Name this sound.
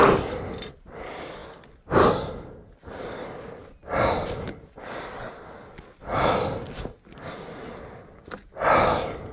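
breathing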